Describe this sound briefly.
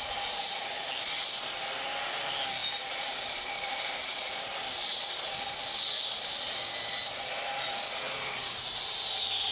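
Electric angle grinder being worked on a cow's hoof during hoof trimming.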